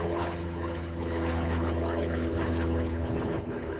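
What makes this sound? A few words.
engine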